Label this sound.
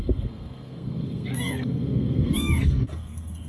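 kitten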